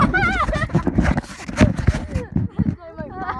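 A person laughing about half a second in, amid other voices, over a steady low rumble on the microphone, with one sharp knock a little past halfway.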